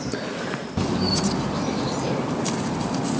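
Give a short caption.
Close rustling and handling noise with a few sharp metal clicks, as a spanner is worked on a water pump bolt in the engine bay.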